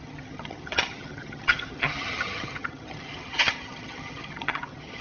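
A white plastic potato ricer squeezed hard by hand, giving a few scattered faint clicks and soft creaking as cooked potato is pressed through its grid.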